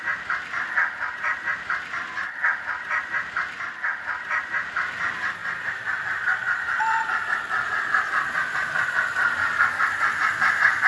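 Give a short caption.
OO gauge model train running on the layout: a steady whirr of motor and wheels with a fast, regular clatter along the track. Three short squeaks cut in.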